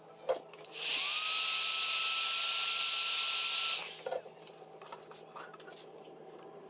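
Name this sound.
power tool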